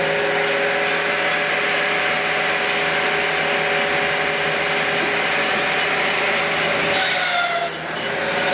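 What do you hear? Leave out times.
Cord King firewood processor running steadily, its engine and hydraulics giving a constant whine.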